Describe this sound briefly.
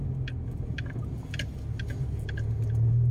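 Car driving on a rough unpaved road, heard from inside the cabin: a steady low engine and road hum with frequent irregular small clicks and rattles as the car bounces over the uneven surface.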